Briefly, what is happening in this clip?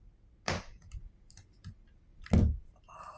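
Sharp clicks and knocks of a precision screwdriver and smartphone parts being handled and set down on a repair mat, five louder knocks among lighter ticks.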